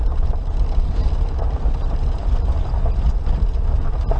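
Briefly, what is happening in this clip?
Suzuki Jimny Sierra JB43 driving along a gravel forest track, heard from inside the cab: a steady low engine and road rumble with small scattered ticks and rattles from the gravel under the tyres.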